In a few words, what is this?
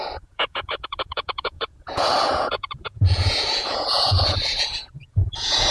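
barn owl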